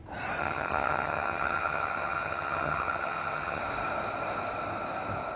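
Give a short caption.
Ujjayi pranayama throat breathing.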